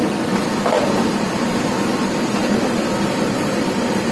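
Cumin seeds tipped from a small bowl into a kadhai with a little hot oil, over a steady hiss. The bowl knocks sharply against the pan about a second in, with a brief ring, and there is a smaller knock near the end.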